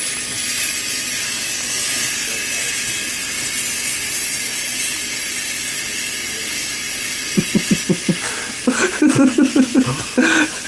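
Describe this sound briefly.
Remington three-head rotary electric shaver running steadily while trimming a mustache.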